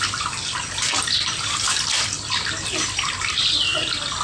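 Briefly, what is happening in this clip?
Weeds being pulled by hand out of wet garden soil.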